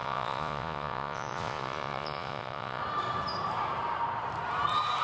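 Indoor volleyball rally: a volleyball being struck sharply several times over a steady murmur of players and spectators, with the chatter swelling near the end.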